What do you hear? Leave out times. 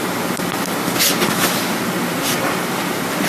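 Shiba Inu puppy playing with an ice cube on carpet: several short puffs of breath from its nose and mouth.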